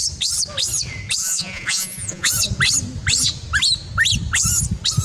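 Baby macaque screaming in distress while an adult monkey pins it on its back: a rapid, unbroken run of shrill, high-pitched squeals, about two or three a second.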